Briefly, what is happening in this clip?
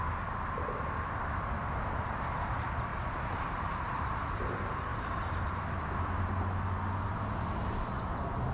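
Car driving along a city road: steady road and tyre noise with a low rumble.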